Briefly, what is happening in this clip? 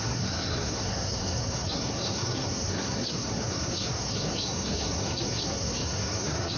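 Eurasian tree sparrows chirping: many short, sharp chirps, scattered throughout, over a steady high-pitched insect drone and low background hum.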